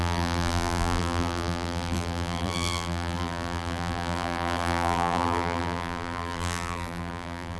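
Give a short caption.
Hakodate city tram no. 9602, a two-section low-floor articulated car, running past on street rails amid passing road traffic, with a steady rumble that swells as it goes by and a few sharp knocks.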